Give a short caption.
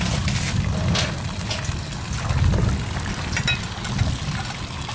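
Tap water pouring into a metal basin, with splashing and sloshing as handfuls of water spinach are lifted and rinsed.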